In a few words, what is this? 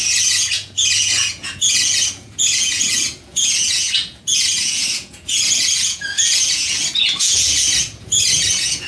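budgerigar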